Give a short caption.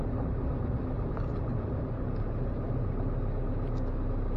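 1987 Dodge Raider's four-cylinder engine running steadily under load while plowing snow, heard from inside the cab.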